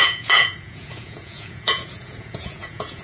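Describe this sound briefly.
Metal spoon knocking and scraping against a glass mixing bowl as buttered biscuit crumbs are scooped out, with sharp ringing clinks.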